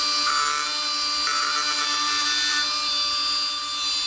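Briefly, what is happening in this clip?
Snap-on 7.2-volt brushless battery die grinder running with a steady high whine, its carbide burr cutting in repeated short bursts against the cast-iron A-series cylinder head as it rounds off the sharp combustion-chamber edge.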